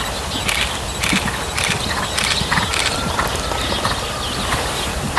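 A ridden horse cantering on sand footing, its hoofbeats coming as soft, evenly spaced strikes about twice a second.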